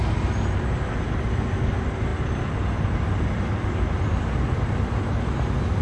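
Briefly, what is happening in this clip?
Diesel engine of a 2016 Freightliner Cascadia semi tractor idling steadily, a low, even rumble.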